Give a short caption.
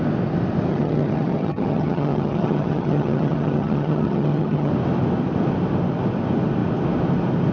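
Steady cabin noise of an airliner in flight on approach, a constant engine hum heard from inside the passenger cabin.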